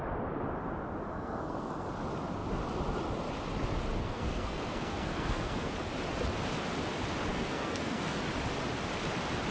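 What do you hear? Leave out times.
Whitewater rushing and splashing around a kayak as it runs a rapid, heard close up from the boat, loud and steady throughout.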